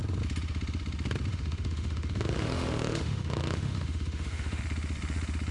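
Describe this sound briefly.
Motorcycle engine running continuously while the bike is ridden, with clattering mixed in.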